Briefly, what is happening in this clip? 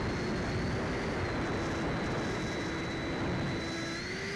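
Onboard sound of a 70 mm 12-blade electric ducted fan in flight: a steady, high electric whine over a loud rush of air.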